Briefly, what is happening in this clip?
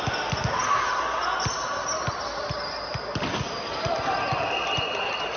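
Volleyballs being struck and hitting the floor in a large indoor sports hall, in sharp irregular thuds. Sneakers squeak briefly on the court, over steady chatter and calls from players.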